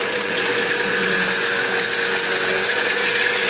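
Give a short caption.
Insignia bagless upright vacuum cleaner running steadily with a high motor whine, sucking up sand with a gritty rushing crackle.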